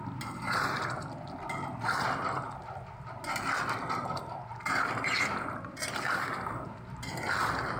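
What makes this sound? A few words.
spatula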